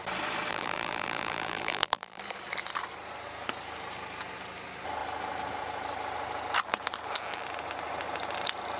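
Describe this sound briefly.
Car tyre rolling over plastic toys and other objects and crushing them, with clusters of sharp cracks and snaps over the steady hum of the idling car engine. The sound jumps abruptly between several separate crushes.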